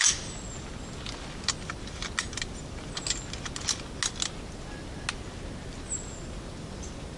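Irregular sharp ticks of rain drips falling on the leaves and reeds of a hunting hide, over a soft steady background of light rain, with a faint short high chirp near the end.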